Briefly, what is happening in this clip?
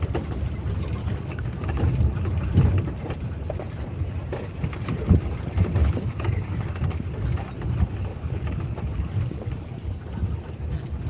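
Open-top safari jeep driving along a dirt forest track: steady engine and tyre noise with wind rushing past the microphone. Occasional jolts and knocks from the rough road.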